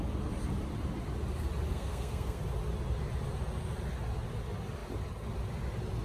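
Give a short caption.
Passing road traffic on a city street: a steady rumble of cars and tyres, with no single engine standing out.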